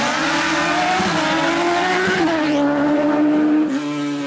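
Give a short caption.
Open-cockpit sports prototype race car's engine working through a slalom chicane.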